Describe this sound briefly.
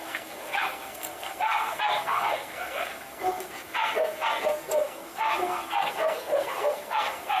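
Dogs barking and yipping during rough play, in repeated clusters of short calls with pauses between them.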